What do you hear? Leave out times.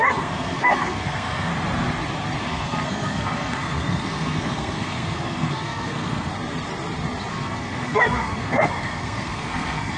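A dog barking.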